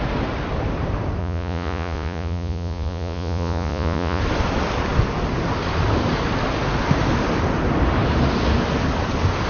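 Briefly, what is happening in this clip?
Small sea waves breaking and washing up a sandy shore.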